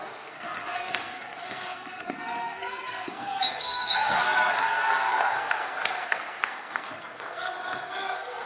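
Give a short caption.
A basketball bouncing on a hardwood gym court, with players' and spectators' voices calling out in the hall.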